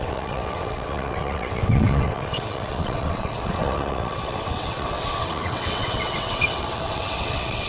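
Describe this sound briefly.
Electric motors of a radio-controlled Avios C-130 Hercules model airplane whining in flight.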